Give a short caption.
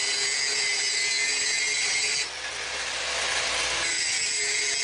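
Bosch angle grinder grinding down a flux-core weld bead on thin steel exhaust pipe: a steady high-pitched grinding noise that breaks off briefly several times.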